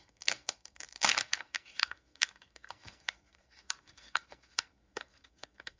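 A plastic Kids Box surprise egg being opened by hand: its printed wrapper tears and crinkles as it is peeled off, among many small plastic clicks. The crinkling is loudest about a second in.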